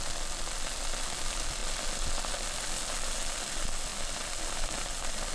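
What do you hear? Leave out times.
Steady sizzling hiss with a few faint crackles from a Dutch oven baking in campfire coals.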